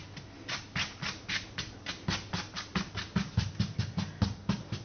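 A bare hand brushing loose flour off rolled pastry dough and a stone-look benchtop in quick sweeping strokes, about four a second.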